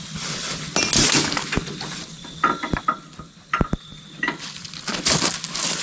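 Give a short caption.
Scattered light metallic clinks and knocks from gear being handled on a metal utility trailer.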